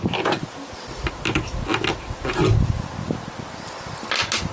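A string of light clicks and taps as brass pins are lifted out of a steel knife tang resting on a wooden handle scale, with a duller knock partway through and two bright metallic clinks near the end.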